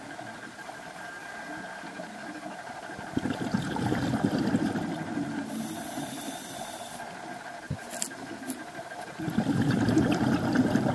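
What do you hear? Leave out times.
A scuba diver breathing through a regulator underwater.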